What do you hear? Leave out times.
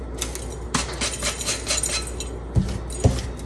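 A toaster's metal crumb tray being slid out and handled.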